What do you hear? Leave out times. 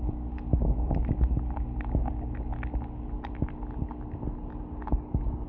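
Muffled underwater pond sound picked up by a submerged phone: a steady low hum and rumble with frequent small clicks and taps throughout.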